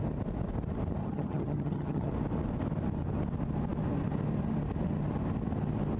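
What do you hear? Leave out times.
Fast passenger ferry under way at speed: its engines give a steady low drone, with water rushing in the foaming wake and wind buffeting the microphone.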